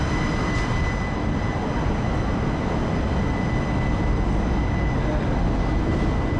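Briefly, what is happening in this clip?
Steady city and shopping-centre ambience, mostly a low rumble of traffic and building noise with no distinct events. A faint, constant high whine runs through it.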